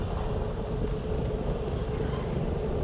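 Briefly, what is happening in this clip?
Yamaha XMAX scooter ridden at a steady pace: its single-cylinder engine runs with a steady drone over a dense rumble of road and wind noise.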